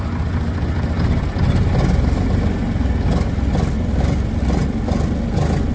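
HMT 4511 tractor's diesel engine running just after starting, picking up a little about one and a half seconds in, with a regular high clatter about three times a second over the steady engine note.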